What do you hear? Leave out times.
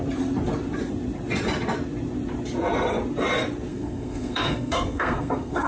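Kitchen clatter of dishes and cutlery: scattered clinks and knocks of utensils and plates handled on a countertop.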